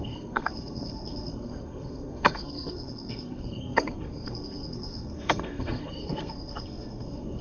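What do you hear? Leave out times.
Insects chirping in a steady pulsed pattern over a low background hum.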